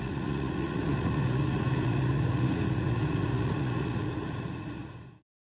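Motorboat running at speed: a steady engine drone over the rush of the churning wake, fading out and going silent about five seconds in.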